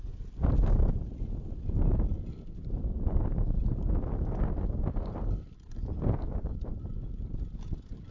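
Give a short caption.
Wind buffeting an action camera's microphone on a mountain bike ride downhill, with the tyres running over a dirt trail and the bike rattling over bumps in frequent short knocks.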